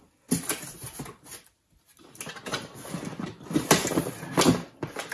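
Irregular rustling and clicking of packaging being handled in a cardboard box, in two spells with a short pause between them.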